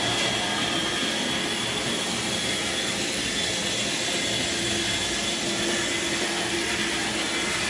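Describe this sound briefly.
A steady whirring hiss with a faint high-pitched whine running through it.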